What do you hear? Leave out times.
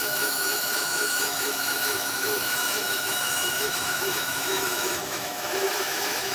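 Band saw running and cutting through a pine board, a faint steady whine with a hiss.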